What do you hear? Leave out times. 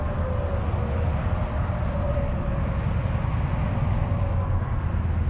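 Steady interstate traffic noise: cars and semi trucks passing at highway speed over a constant low engine rumble.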